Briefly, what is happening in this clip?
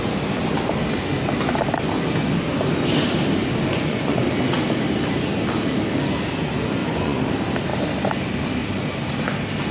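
Steady low rumble of indoor room noise.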